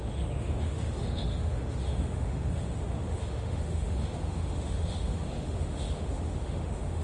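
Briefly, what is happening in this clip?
Outdoor garden ambience.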